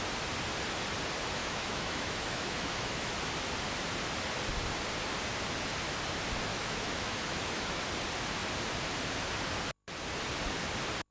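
Sony ST-SE520 FM tuner, fitted with new 110 kHz ceramic IF filters, giving a steady loud hiss with no station on 87.50 MHz. The hiss cuts out briefly twice near the end as the tuner is stepped up the band.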